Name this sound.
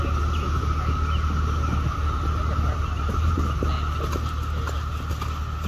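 engine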